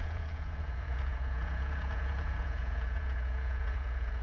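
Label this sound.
kart engine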